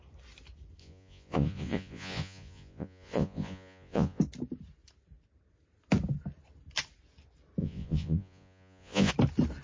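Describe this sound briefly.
An axe splitting firewood on a wooden chopping block.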